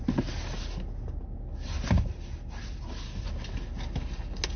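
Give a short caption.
A car's engine idling, a steady low hum heard inside the cabin, with a few sharp knocks and a rustle as a cardboard box is picked up and handled.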